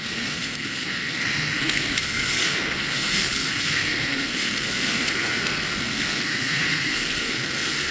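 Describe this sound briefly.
Skis sliding and scraping over groomed piste snow.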